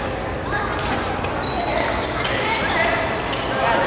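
Sports hall ambience: indistinct voices in a large hall, with rubber-soled shoes squeaking on the wooden court floor and a few sharp taps.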